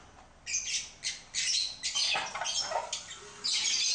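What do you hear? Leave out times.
A flock of lovebirds chirping and squawking, many short high calls.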